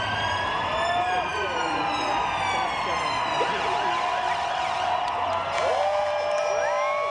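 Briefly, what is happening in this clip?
Emergency sirens sounding amid a crowd.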